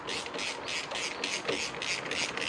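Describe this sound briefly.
Hand ratchet clicking in runs of quick clicks with short pauses, as the bolts of a motorcycle clutch lever clamp are tightened.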